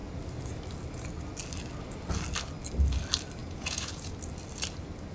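Wooden spoon stirring and fluffing freshly cooked rice in a camping pot: faint soft squishing and light scraping, with a few small clicks and a low knock against the pot in the second half.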